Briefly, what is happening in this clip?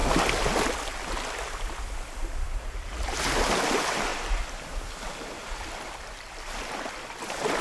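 Sea waves breaking on a shore.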